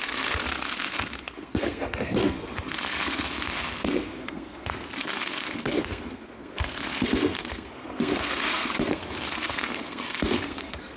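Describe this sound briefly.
Many fireworks going off in quick succession.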